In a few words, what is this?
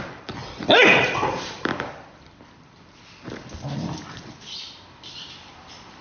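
dog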